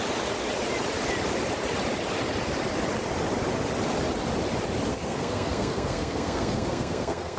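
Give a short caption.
Steady rush of floodwater pouring over an overflowing reservoir spillway, mixed with wind buffeting the phone's microphone.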